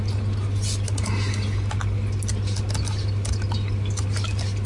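Laptop keyboard being typed on: sparse, irregular key clicks over a faint steady low hum.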